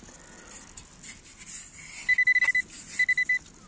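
Metal detector beeping over a buried metal target in the sand: two bursts of rapid high beeps at one pitch, the first about halfway through and the second about a second later.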